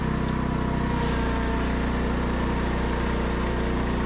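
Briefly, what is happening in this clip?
OREC Weedman SJ800 riding paddy weeder running steadily, its engine a constant drone.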